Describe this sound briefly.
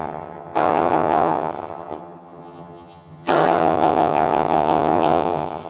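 Chalkboard duster wiping chalk off a board in quick back-and-forth scrubbing strokes.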